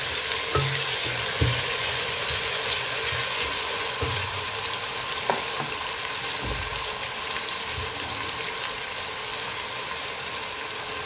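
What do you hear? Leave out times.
Chopped tomatoes, onions and ginger-garlic paste sizzling steadily in hot oil in a pot.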